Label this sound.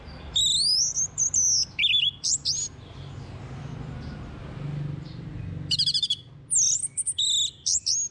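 thrush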